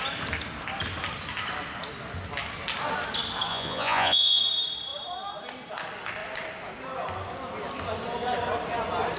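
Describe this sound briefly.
Basketball game in a large echoing gym: the ball bounces on the hardwood floor amid players' voices and shouts.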